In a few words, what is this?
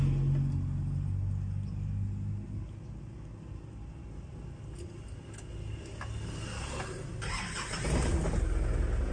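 car engine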